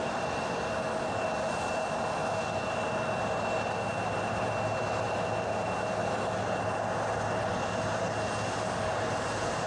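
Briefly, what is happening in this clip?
Boeing 767 airliner's twin jet engines running with a steady whine over a rushing noise as the jet rolls down the runway after landing.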